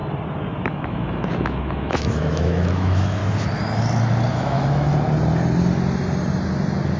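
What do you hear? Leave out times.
Lifted pickup trucks accelerating hard from a standstill. Their engines rev up through the gears in repeated rising steps that drop back at each shift.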